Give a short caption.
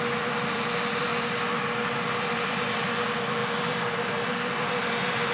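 John Deere 8R-series tractors pulling a peanut combine and a dump cart while picking peanuts: a steady drone of engines and harvesting machinery with a constant tone running through it.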